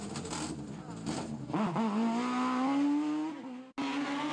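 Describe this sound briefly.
Small racing car's engine revving hard through a slalom course, its pitch climbing and dropping repeatedly with gear changes and lifts off the throttle. The sound breaks off suddenly several times as one pass cuts to the next.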